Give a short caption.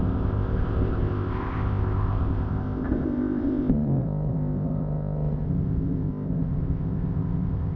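High-performance car engines accelerating hard, each engine note rising and dropping again through gear shifts, with more than one engine pitch heard at times.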